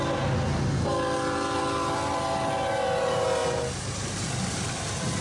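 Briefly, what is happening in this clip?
BNSF freight diesel locomotive's multi-note air horn sounding a chord.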